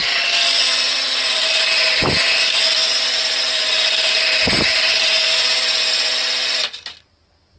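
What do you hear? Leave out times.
Drill running at its lowest speed, spinning a shotgun cleaning rod and barrel brush that is worked in and out of the barrel to loosen fouling. The steady motor whine dips in pitch now and then.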